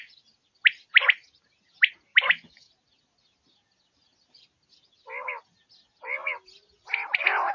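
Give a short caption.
Common quail calling: runs of short, sharp notes repeated rapidly in clusters, some rougher and lower-pitched.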